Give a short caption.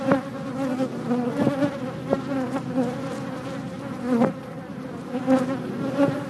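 Bees swarming a phone and buzzing close to its microphone. The hum swells and fades as they come and go, with a few sharp ticks along the way.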